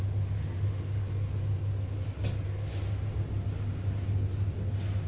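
A steady low rumble, with a few faint light clinks of a steel spoon and aluminium pot lid being handled on the stove.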